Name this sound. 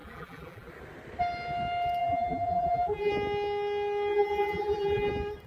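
train horn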